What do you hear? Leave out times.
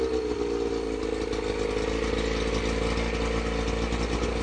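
Water hissing steadily through flushing earmuffs on the outboard's lower unit.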